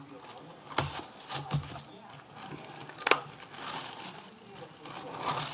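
Plastic film cover being peeled off a microwaved frozen meal tray: soft crinkling broken by a few sharp crackles.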